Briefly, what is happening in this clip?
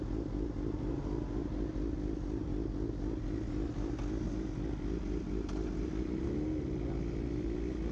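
Superbike engine running at low revs, its pitch wavering gently up and down, over a steady low rumble.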